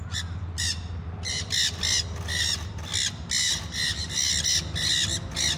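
A flock of black-hooded (nanday) parakeets screeching: short, harsh calls about three times a second.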